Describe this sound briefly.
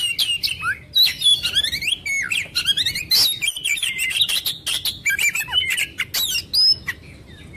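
Oriental magpie-robin singing loudly and almost without a break: a rapid stream of varied whistles, chatters and sharp clicking notes as it runs through its repertoire.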